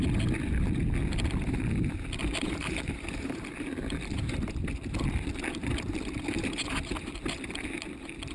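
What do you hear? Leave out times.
Mountain bike ridden fast down a rough, rocky trail: wind rushing over the microphone and the tyres rumbling, with frequent clicks and rattles from the bike over rocks.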